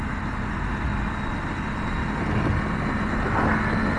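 Triumph Tiger 900's three-cylinder engine running steadily under way, mixed with wind and road noise.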